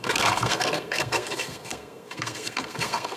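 A paper shopping bag rustling and crinkling as a hand rummages inside it. The rustles come in irregular bursts, with a quieter lull about halfway through.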